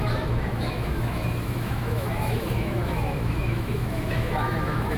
Zhongli Station, Taoyuan County - Station hall
in the Station hall, Zoom H4n+ Soundman OKM II
Taoyuan County, Taiwan, 12 August 2013